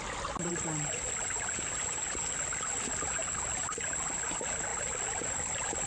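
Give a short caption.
Small frecklefin eels deep-frying in a pan of hot oil.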